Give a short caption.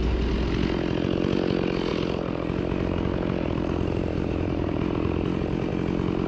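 Chainsaw revving up and down.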